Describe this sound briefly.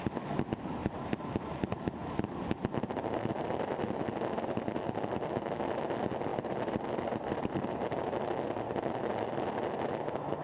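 Fireworks finale barrage.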